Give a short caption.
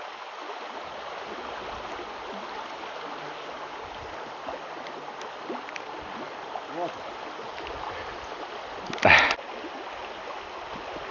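Shallow river water flowing steadily over stones, a continuous rushing murmur.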